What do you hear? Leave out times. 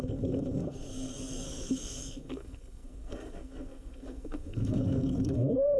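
Scuba regulator breathing heard underwater.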